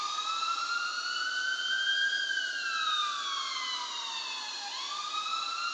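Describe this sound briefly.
Ambulance siren on a slow wail.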